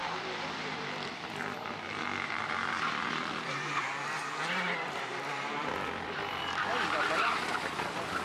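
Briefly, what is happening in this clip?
Rally car engines at racing speed passing one after another, the pitch climbing as each revs out and dropping at gear changes and lifts.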